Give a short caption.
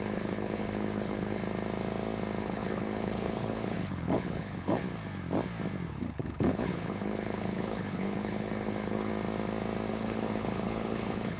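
Honda dirt bike's single-cylinder engine: a few short sharp attempts.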